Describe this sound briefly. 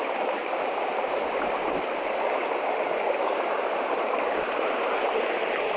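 Mountain stream flowing steadily.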